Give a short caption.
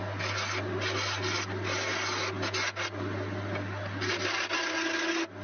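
Wood lathe spinning an African padauk handle blank while a hand-held turning tool cuts into it: a steady motor hum under a rough scraping, shaving noise that comes and goes as the tool bites and lifts.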